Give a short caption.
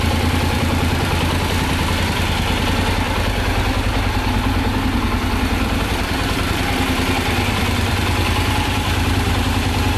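Honda NC750X's 745 cc parallel-twin engine idling steadily through an aftermarket stainless slip-on silencer.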